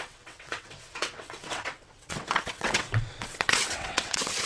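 Paper packaging crinkling and rustling as it is handled, starting about two seconds in after a few faint taps.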